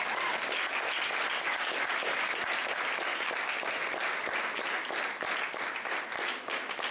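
Audience applauding steadily, a dense patter of many hands clapping that eases slightly near the end.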